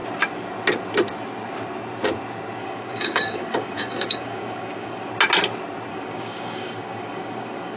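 Scattered metallic clicks and clinks from a chuck key working a three-jaw lathe chuck and a steel part being handled, some of them ringing briefly; the loudest is a pair of sharp clacks about five seconds in. A steady low hum runs underneath.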